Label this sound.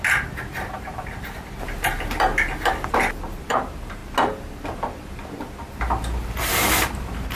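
cordless drill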